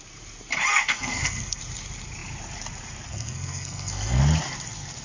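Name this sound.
car engine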